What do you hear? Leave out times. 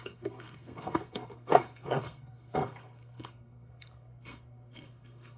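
Crunching of tortilla chips being bitten and chewed.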